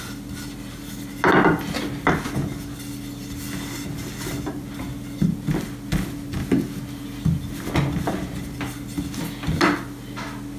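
Long thin wooden rolling pin rolling out a sheet of dough on a wooden table: soft rubbing with scattered knocks of wood on wood, the loudest about one and a half seconds in and twice near the end. A steady low hum runs underneath.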